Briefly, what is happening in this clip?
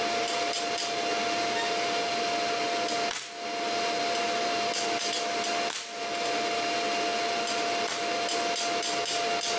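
Stick-welding arc from a Kentaro MMA-160 inverter welder at 35 amps with an E6013 rod: a steady hiss and hum with scattered sharp crackles and pops.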